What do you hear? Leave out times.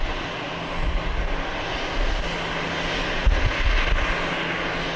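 Jet engines of an Airbus A321-211, CFM56 turbofans, running at low power as the airliner taxis slowly on the runway.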